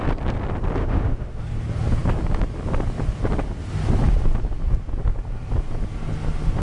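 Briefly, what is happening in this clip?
Fishing boat's engine running with a steady low drone under wind buffeting the microphone, with irregular knocks and clatter of gear on deck.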